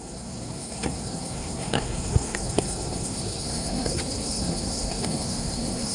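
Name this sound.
insects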